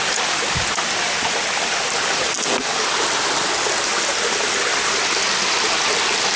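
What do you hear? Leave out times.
Steady rush of a shallow creek with water spilling down a concrete dam face.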